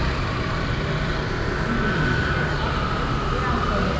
Traffic Sound, In front of the temple, On the streets of a small village
Sony PCM D50+ Soundman OKM II